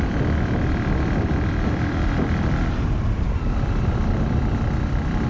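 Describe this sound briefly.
The running engine of the vehicle carrying the camera, with road and wind noise. The engine pitch rises and falls as the speed changes, and there are short whooshes a few times.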